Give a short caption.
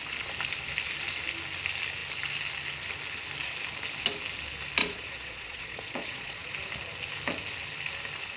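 Masala-coated chicken pieces frying in hot sunflower oil: a steady sizzle. A steel spoon clicks against the pan a few times as the pieces are turned.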